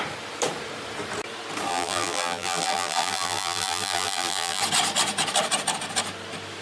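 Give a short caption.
Thin-bladed hand frame saw cutting shallow kerfs into the edge of a wooden board: quick back-and-forth rasping strokes in several bouts, with short pauses between cuts.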